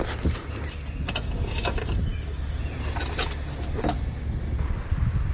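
Scattered clicks and knocks of a deep-cycle golf cart battery and its plastic carry handle being handled and settled into the battery bay, with the sharpest knock about four seconds in, over a steady low rumble.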